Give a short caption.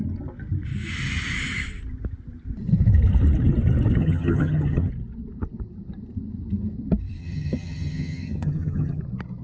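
Scuba diver breathing through a regulator underwater.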